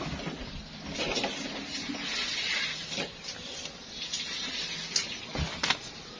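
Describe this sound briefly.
Handling noise from a notebook and pencil on a table.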